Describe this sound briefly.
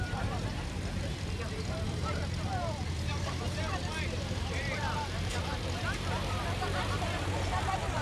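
Small vintage farm tractor engines running slowly as they pass, a steady low drone, with people chattering over it.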